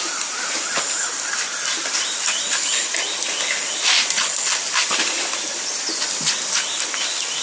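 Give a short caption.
Whole fish grilling in a wire mesh basket over charcoal embers.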